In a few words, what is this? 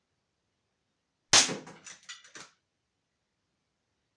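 air rifle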